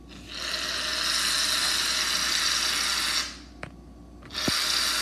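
Aerosol can of foamy shaving cream spraying: a steady hiss lasting about three seconds, then after a short pause a second, shorter spray near the end.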